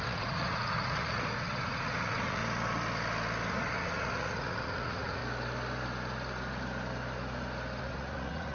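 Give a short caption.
Ford 4610 tractor's three-cylinder diesel engine running steadily under heavy load while pulling a trolley piled high with firewood.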